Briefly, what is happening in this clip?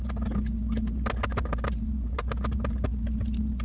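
Hand screwdriver driving a screw into a wooden cubby panel: irregular small clicks and scrapes as the screw is turned and the driver is repositioned, over a steady low hum.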